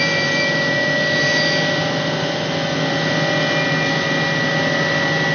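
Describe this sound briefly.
CNC wood lathe running, its motor-driven sanding wheel sanding a spinning wooden spindle: a steady machine whine with a high-pitched tone over a lower hum.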